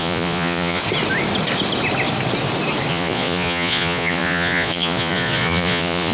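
Outdoor park ambience: a steady background hiss with scattered short bird chirps.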